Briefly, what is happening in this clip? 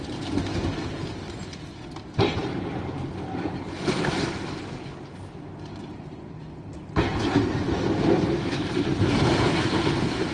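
Building demolition.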